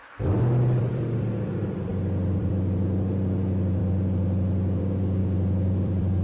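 Jeep Grand Cherokee 5.7-litre HEMI V8 starting through a custom X-pipe catback exhaust. A short crank, then the engine catches about half a second in with a loud flare that falls away within a couple of seconds into a steady idle.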